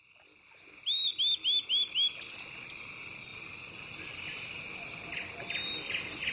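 Birds chirping over a steady, high-pitched drone of insects, fading in from silence. About half a second in, a bird gives a quick run of five chirps; scattered calls follow later.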